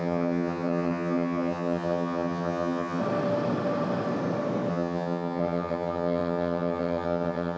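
Car wash dryer blowers running, a steady rush of air with a steady whine over it, heard from inside the car's cabin during the drying stage of the wash.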